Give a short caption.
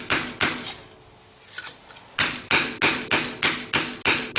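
Hammer tapping on a wooden block pressed onto heavy cable wound around a microwave-oven transformer core, squashing the round cable flatter and squarer.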